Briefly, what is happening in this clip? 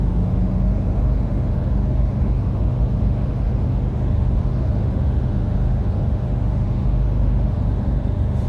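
Steady low rumble of road traffic, heard from inside a car idling at a red light as vehicles pass in front.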